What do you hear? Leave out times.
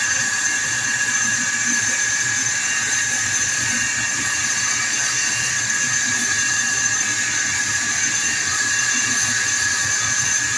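Small lathe running steadily with a high whine, spinning a turned handle while it is polished with a cloth.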